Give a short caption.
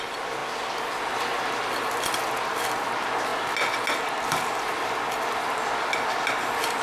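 A table knife cutting into a crisp deep-fried Cornish hen on a plate, with a few sharp clicks of the blade against the plate over a steady faint hiss.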